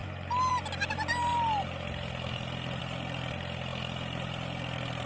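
Tractor engine idling with a steady low drone. About half a second in comes a brief high whistling chirp that rises and falls twice.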